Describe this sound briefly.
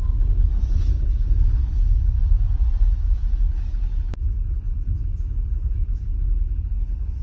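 Steady low rumble of the car ferry Dōgo's engines and hull under way, heard inside a capsule berth.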